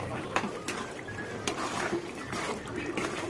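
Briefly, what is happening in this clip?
A thick, oily mango pickle mixture being stirred with a long spoon in a non-stick kadai, with a wet, slopping stir.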